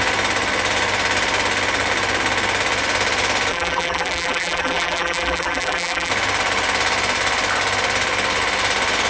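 Film projector running: a steady, rapid mechanical clatter from the film transport and shutter over a low hum, with one small click near the end.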